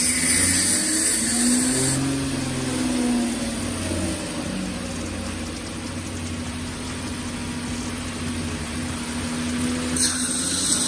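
Toyota 3.5-litre V6 running, its pitch rising and falling slowly, with a hiss for a couple of seconds at the start and again near the end.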